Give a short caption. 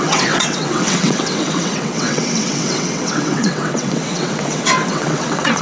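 Sharp metallic clicks and taps of a tin can being handled.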